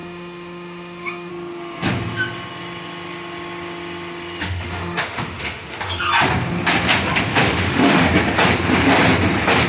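HBY6-10 interlocking clay-soil brick machine running with a steady motor hum. About halfway through, a rapid run of knocks and clattering starts and grows louder as the machine cycles and pushes out a batch of pressed bricks.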